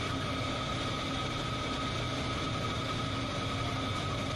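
Washing machine running nearby: a steady hum and whir with a faint high whine, unchanging throughout.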